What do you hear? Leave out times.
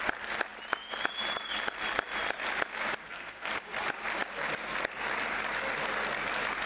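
Crowd applauding.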